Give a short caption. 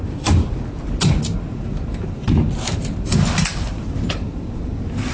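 A lightweight buggy stroller's frame locks and folding joints clicking and clunking as it is unlocked and collapsed.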